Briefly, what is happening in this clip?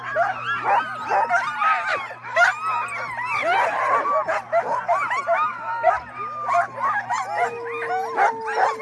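A team of sled dogs barking, yipping and howling together in a dense, continuous clamour, the excited noise of harnessed dogs eager to run before the sled takes off.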